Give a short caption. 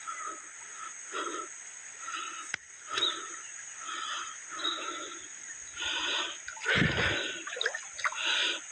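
Machete blade chopping green bamboo poles.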